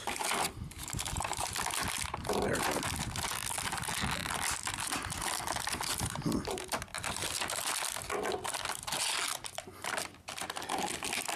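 Clear plastic packaging crinkling and crackling in the hands, thick with small clicks, as a toy action figure is cut out of its bag and handled.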